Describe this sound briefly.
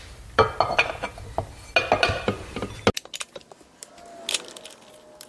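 Metal clicks and clinks as the aluminium water pump cover of a horizontal Minarelli scooter engine is seated on the engine case and its bolts are started with a hex key.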